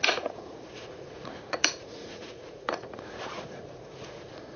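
A few sharp metal clinks and clacks as small metal trunk-mount brackets are set onto a motorcycle's aluminium rear rack by hand, the last about three seconds in.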